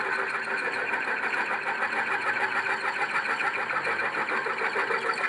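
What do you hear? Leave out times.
Bench drill press running with its bit cutting into a steel block: a steady, fast chatter.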